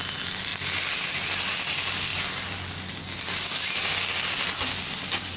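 Shrimp heads sizzling loudly in oil on a steel teppanyaki griddle as a metal spatula presses them flat to crisp them. A sharp click comes at the start and another near the end.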